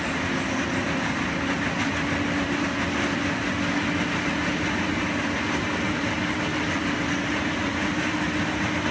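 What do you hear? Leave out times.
Electric air movers set to speed 3 running steadily as they blow air into an inflatable paint booth. The booth is being inflated.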